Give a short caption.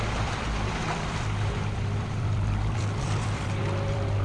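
Boat engine running steadily with a constant low hum, with wind and water noise over it.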